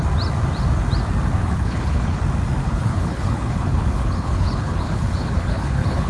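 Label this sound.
bird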